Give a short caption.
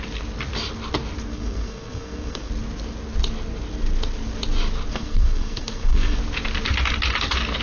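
Typing on a computer keyboard.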